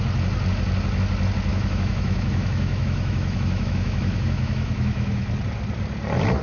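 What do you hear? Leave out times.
Vauxhall C20XE 2.0 16-valve four-cylinder on individual throttle bodies, starting for the first time after a long lay-up and upgrades.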